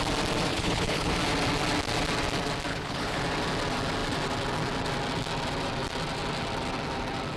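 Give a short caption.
Falcon 9 rocket's nine Merlin 1D first-stage engines during ascent: a steady rushing rumble that grows fainter and duller as the rocket climbs away.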